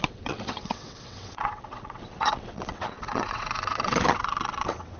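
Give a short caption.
Metal parts and hand tools being handled as a clutch and flywheel are seated on a motor's adapter plate: irregular clicks, light knocks and scrapes.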